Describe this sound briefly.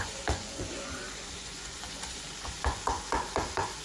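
Wooden spoon stirring and scraping a ground-meat mixture with onions, peppers and mushrooms in a non-stick frying pan, over a steady sizzle.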